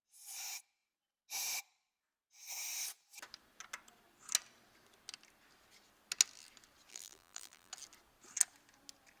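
Three short blasts of compressed air from an air blow gun, about a second apart. Then scattered light metallic clicks and taps as a socket wrench and extension are worked on the engine.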